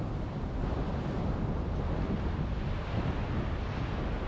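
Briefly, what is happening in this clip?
Surf breaking on the beach, with strong wind buffeting the microphone.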